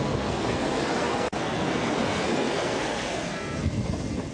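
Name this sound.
ocean waves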